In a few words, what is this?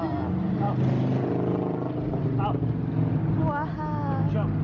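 car engine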